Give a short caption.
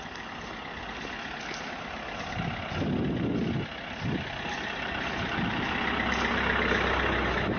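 A small utility truck's engine and tyres growing louder as it drives up close and passes.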